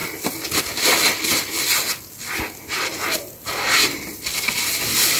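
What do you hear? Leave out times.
A new car sponge squeezed and wrung by hand in a tub of thick soap foam, in repeated irregular squeezes with brief pauses between them.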